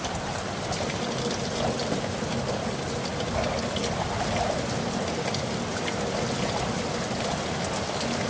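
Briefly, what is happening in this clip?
Heavy wind-driven rainstorm.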